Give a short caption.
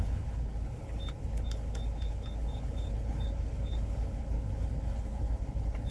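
A Hyundai Terracan's engine idles, heard from inside the cabin.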